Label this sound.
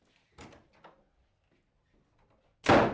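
door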